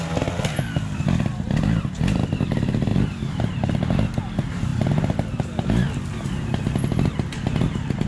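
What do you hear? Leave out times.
Trials motorcycle engines ticking over and blipping as riders climb a steep, rooty section.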